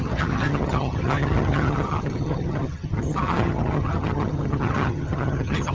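Wind buffeting the microphone, a loud steady low rumble, with a voice heard faintly through it.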